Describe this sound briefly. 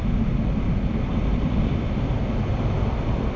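Wind rushing over the camera microphone in paraglider flight: a steady, deep buffeting rumble.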